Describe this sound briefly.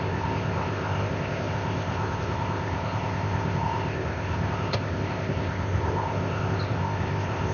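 Tractor engine running steadily under load while towing a disc harrow through tilled soil.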